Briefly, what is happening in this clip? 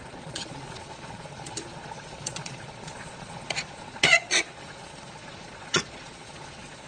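A steel knife and fork clinking and scraping against a stainless steel skillet as chicken and vegetables are cut up in the pan, in irregular sharp clicks. Under them is a faint steady sizzle of the stir-fry cooking.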